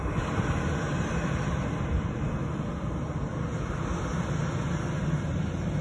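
Jet engines of a StarFlyer Airbus A320 at taxi power, heard as a steady rumbling hiss across the apron, with a brief low bump near the end.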